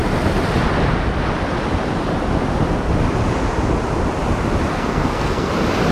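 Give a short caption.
Ocean surf washing over a shallow reef, with steady white-water hiss and wind buffeting the microphone.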